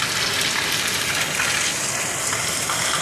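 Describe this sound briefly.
Rain falling steadily, a continuous even hiss with the odd tick of a drop.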